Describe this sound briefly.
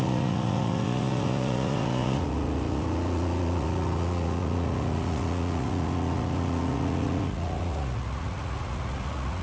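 1969 Chevrolet Impala engine through a freshly fitted 3-inch dual exhaust with Summit Racing mufflers, heard from inside the cabin under hard acceleration.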